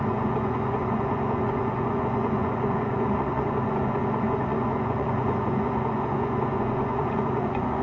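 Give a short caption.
T-72 tank's V12 diesel engine running steadily.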